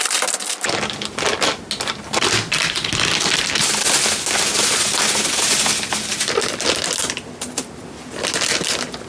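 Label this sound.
plastic bag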